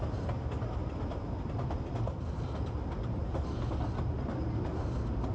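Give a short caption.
Kurobe Gorge Railway narrow-gauge train running.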